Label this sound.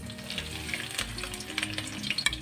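frying onions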